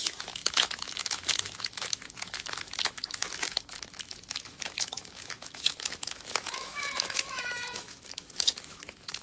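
Plastic gummy-snack bag crinkling and crackling as it is handled: a dense, irregular run of sharp crackles, loudest at the start.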